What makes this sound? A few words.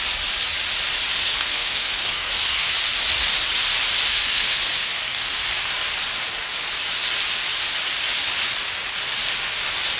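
flare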